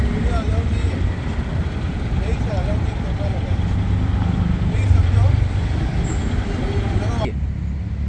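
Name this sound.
traffic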